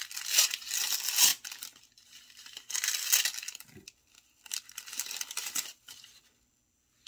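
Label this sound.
paper wrapping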